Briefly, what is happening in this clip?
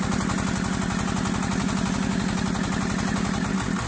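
A small farm tractor's engine runs while driving and pulling a trailer.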